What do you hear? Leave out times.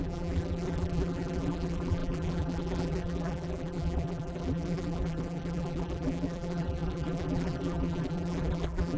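Tugboat's diesel engine running steadily, a low even drone heard from on board.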